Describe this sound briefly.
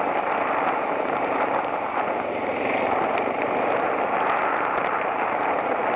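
Suzuki DR-Z400S single-cylinder four-stroke dirt bike engine being ridden on a trail, revving up and down.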